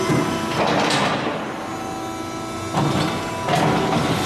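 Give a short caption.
Jorns CNC sheet-metal folder running: a steady machine hum with irregular mechanical swishes and clunks as its beams move.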